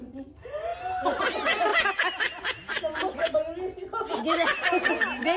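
People laughing around the table, in two loud stretches with a short lull about halfway, mixed with bits of talk.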